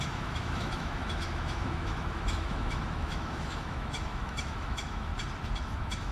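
Concrete pump truck running with a steady low drone, while sharp metallic ticks and clinks come several times a second.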